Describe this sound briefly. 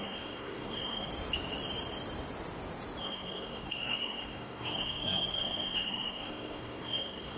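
A sponge dabbing acrylic paint onto a canvas textured with structure paste.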